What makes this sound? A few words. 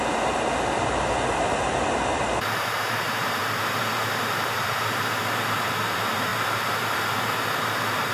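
heat gun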